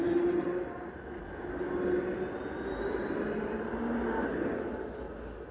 Sound effects > Vehicles
tram3 accelerate
A tram accelerated on an almost-winter day. The sound was recorded in Hervanta, Tampere, using the built-in microphone of the Samsung Galaxy S21 FE. No special grea was used besides that; the recorder just simply tried his best to prevent noise. The sound was recorded to be used as a sample for a binary audio classification project.
tram, tram-accelerate, traffic